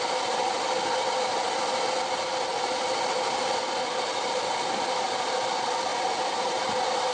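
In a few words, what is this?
blower fan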